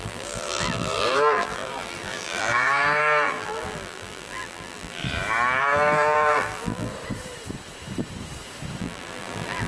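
Cattle mooing: three separate moos, the last one the longest.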